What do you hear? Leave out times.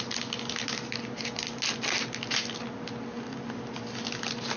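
Paper trading cards being flipped and slid against one another in the hand.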